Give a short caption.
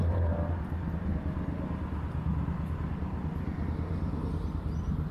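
Street traffic.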